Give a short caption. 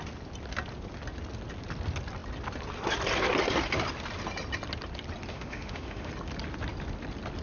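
Lava crackling: scattered sharp cracks and snaps of cooling lava crust over a low rushing background.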